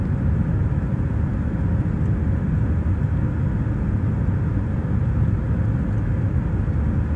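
Airliner cabin noise heard from a window seat: the jet engines and airflow give a steady, loud, deep rumble with a hiss on top.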